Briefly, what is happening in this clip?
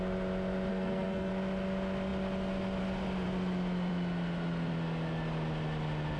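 Kawasaki Z900's inline-four engine, ECU freshly flashed, running steadily at cruising speed under road wind.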